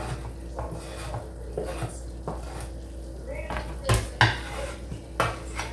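A kitchen knife scraping chopped onion off a cutting board into a bowl, with small scrapes and clicks of the blade against the board. About two-thirds in come two sharp knocks, the loudest sounds, and another a second later.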